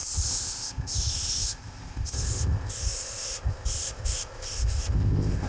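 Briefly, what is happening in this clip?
Aerosol spray-paint can hissing in repeated bursts that stop and start several times as paint goes onto the wall, over low rumbling and thumps on the microphone.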